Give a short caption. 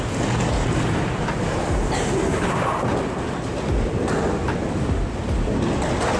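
Bowling alley noise: balls rumbling down the lanes, with several sharp clatters of pins being struck.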